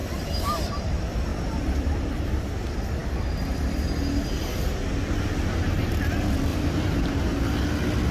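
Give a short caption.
City street ambience.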